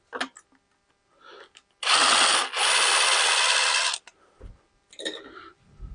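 Light clicks and knocks of hand tools on the engine, then about two seconds in a steady rushing noise from a workshop tool lasting about two seconds with a brief break, its first part carrying a thin high whistle.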